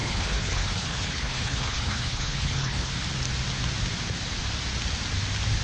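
Steady rain hissing on wet paving and foliage, with wind buffeting the microphone as a low rumble underneath.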